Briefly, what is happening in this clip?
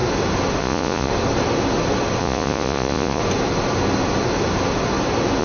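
Steady hiss of factory room noise from running machinery and ventilation.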